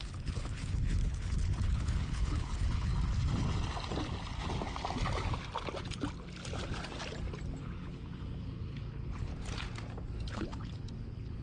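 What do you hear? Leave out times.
Water splashing and sloshing as a hooked chain pickerel thrashes at the surface beside a kayak while being reeled in.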